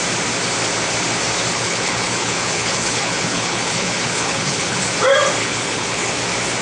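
A dog gives one short, sharp yip about five seconds in, over a steady hiss.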